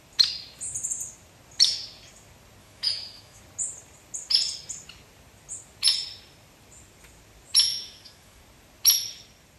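A bird calling repeatedly in the woods: about seven short, sharp, high calls, evenly spaced roughly a second and a half apart, with fainter higher chirps between them.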